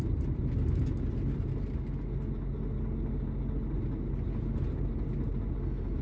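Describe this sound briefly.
Heavy truck driving, heard from inside the cab: a steady low rumble of engine and road noise, with faint light knocks here and there.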